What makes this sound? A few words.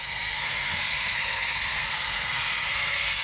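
jet engine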